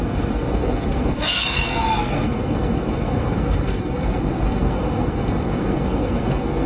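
Steady low rumble and hiss inside a car cabin, with a brief high squeak about a second in.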